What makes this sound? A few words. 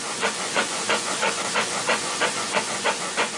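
dog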